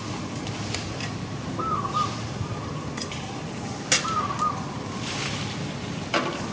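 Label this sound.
animal call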